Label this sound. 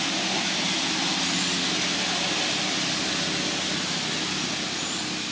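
vehicle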